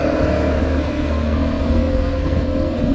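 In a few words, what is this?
outboard motor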